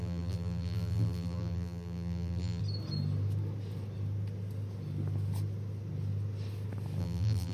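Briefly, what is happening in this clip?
A steady low hum, with a few light taps and clicks and two short high chirps.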